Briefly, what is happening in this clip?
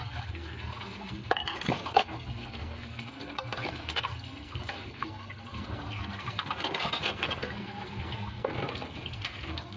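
Water running and splashing while something is washed by hand in a basin.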